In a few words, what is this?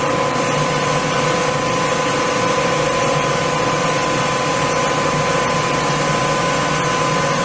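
CNC lathe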